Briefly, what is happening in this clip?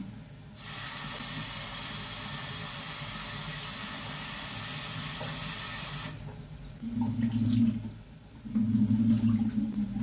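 Kitchen tap running into a stainless steel sink in two stretches.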